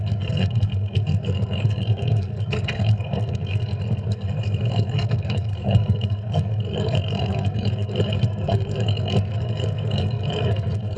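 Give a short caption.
Steady wind and road rumble from riding a fixed-gear bicycle along a street, picked up by a handlebar-mounted action camera, with a few short knocks from bumps in the road.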